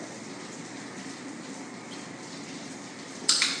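Steady, even background hiss of room noise with no distinct event, then a short sharp hiss of breath or speech onset near the end.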